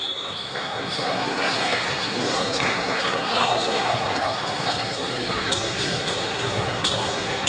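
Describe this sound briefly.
Echoing gym sound of a basketball game: a basketball bouncing on the hardwood floor amid steady, indistinct crowd chatter, with a few short high-pitched squeaks.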